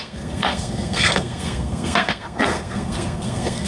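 Dominoes being set upright on a wooden tabletop: a string of light clicks and taps, hard tile against wood and against other tiles, spread through the few seconds.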